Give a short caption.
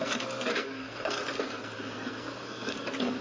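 Diesel engines of a wheeled excavator and a farm tractor running steadily, with frequent clanks and knocks from the excavator's bucket and arm as it digs earth and dumps it into a tractor trolley.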